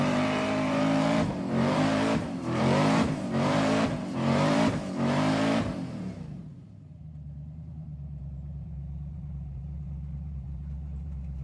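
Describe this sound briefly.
Rock bouncer buggy's engine revved hard in repeated surges, its pitch rising and falling, as it climbs a steep rock ledge.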